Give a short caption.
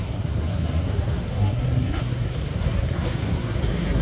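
Steady low outdoor rumble, growing slightly louder, with faint short high chirps repeating irregularly above it.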